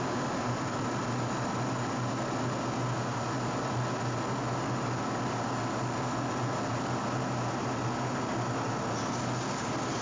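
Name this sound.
subway train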